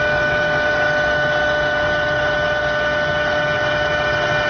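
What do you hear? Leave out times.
CNC router spindle whining steadily as its bit cuts into PVC sheet.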